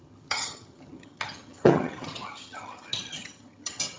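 A metal spoon and fork clink and scrape against a dish while eating, in a few separate sharp clinks. A heavier knock comes a little before two seconds in and is the loudest sound.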